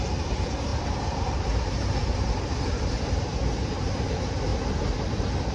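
Freight train hauled by a PKP Cargo ST48 diesel locomotive passing the crossing, a steady rolling rumble of wheels on rail.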